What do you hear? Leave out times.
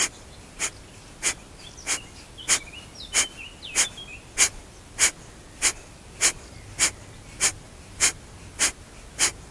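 Kapalabhati breathing.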